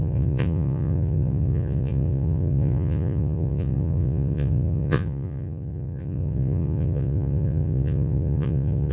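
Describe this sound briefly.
Small, irregular metallic clicks and ticks of a hook pick and tension wrench working the pins inside a Falcon pin-tumbler lock cylinder.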